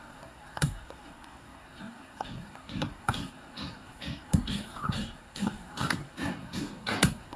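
Metal ladle stirring thick rice-flour and coconut-milk batter in a stainless steel bowl: irregular clinks of the ladle on the bowl mixed with soft wet slaps of batter, stopping a little before the end.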